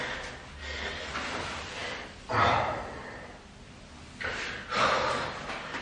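A man breathing hard and gasping, out of breath from burpees, with heavy breaths about two seconds in and again around four and a half seconds in.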